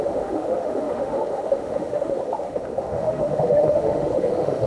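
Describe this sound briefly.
Muffled, steady gurgling water noise picked up underwater through a camera's waterproof housing, swelling and easing slowly.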